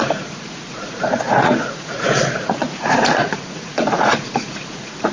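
A paint stir stick scraped and knocked against the edge of the paint container to wipe the leftover paint off it: irregular short scrapes and light knocks, with a longer scrape about one and a half seconds in.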